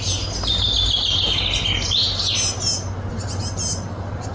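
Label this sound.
bird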